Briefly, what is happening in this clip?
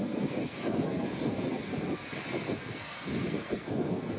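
Boeing 787-8 airliner's twin turbofan engines running at low thrust as it taxis past: a steady rushing engine noise with a faint high whine.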